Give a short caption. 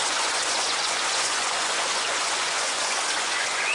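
Rushing river water, a steady hiss, slowly fading out.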